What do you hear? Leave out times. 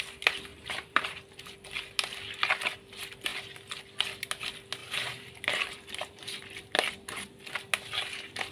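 Silicone spatula stirring peeled raw shrimp with egg and seasonings in a bowl: irregular wet squelching with frequent light clicks.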